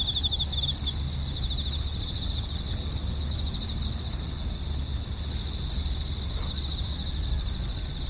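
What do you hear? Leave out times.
A chorus of many insects calling together in a field.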